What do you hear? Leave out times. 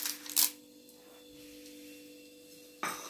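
Kitchen things being handled.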